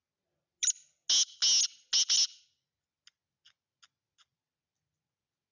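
Male black francolin calling: one loud, harsh phrase of about five notes, then four faint short ticks.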